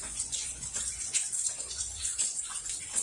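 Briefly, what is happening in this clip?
Heavy rain: a steady hiss with many close drips and splashes.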